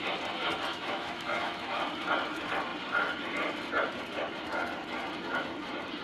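Three-rail tinplate model trains running: metal wheels rumbling steadily along the track as passenger cars roll past, with a regular pulsing beat over it.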